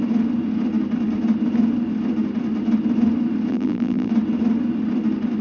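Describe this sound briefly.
A steady low hum from the DVD menu's looping background sound, heard through a television speaker.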